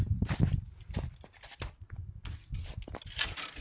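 Irregular faint clicks and rustling of pruning cuts being made as the top of a Honeycrisp apple tree is shortened.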